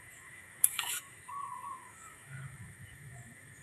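A newborn baby monkey gives one short, faint squeak about one and a half seconds in, just after a sharp click, during spoon-feeding. A faint steady high whine runs underneath.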